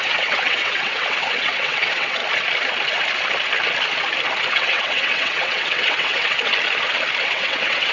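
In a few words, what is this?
stream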